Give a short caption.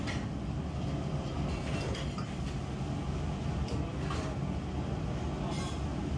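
Busy commercial kitchen: the steady rush of a high-flame gas wok burner, with a metal ladle clinking and scraping against the wok now and then.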